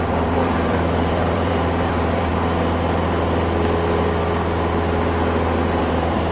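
Cessna 172's four-cylinder piston engine and propeller running steadily at climb power, a constant low drone with steady tones heard inside the cabin.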